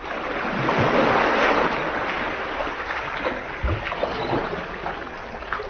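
Small waves washing in over a rocky shore, the wash swelling about half a second in and slowly ebbing away, with a few light ticks of water among the stones.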